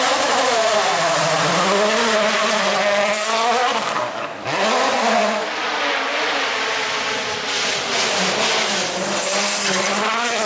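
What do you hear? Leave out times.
Rally cars at full throttle on a gravel stage, engine revs climbing and dropping again and again through gear changes and lifts, with the hiss of tyres sliding and spraying gravel.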